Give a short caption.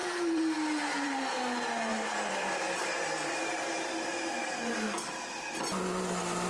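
Electric power tools running.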